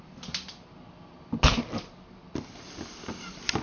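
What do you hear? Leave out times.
Handling noise: scattered knocks, clicks and rustles of things being moved about on a desk.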